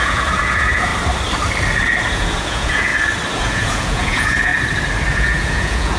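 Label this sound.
frog calls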